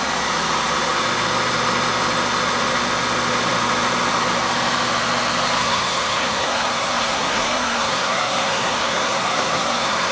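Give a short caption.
Hermle UWF800 milling machine running steadily, its motor and gearing giving a continuous mechanical hum.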